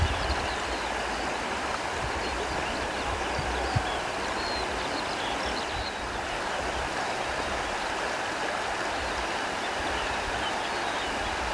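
Steady outdoor wind noise, with low rumbles of wind buffeting the microphone, strongest at the very start, and a single soft knock about four seconds in.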